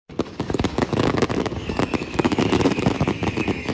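Fireworks going off, a dense run of bangs and crackles that starts suddenly a moment in, with a high whistle slowly falling in pitch from about two seconds in.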